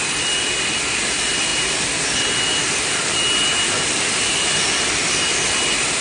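Production-line machinery running with a steady hum and hiss, and a short high beep repeating about once a second.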